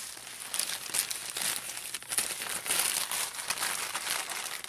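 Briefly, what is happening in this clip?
Packaging crinkling and rustling continuously as the pieces of a boxed figure are unwrapped by hand.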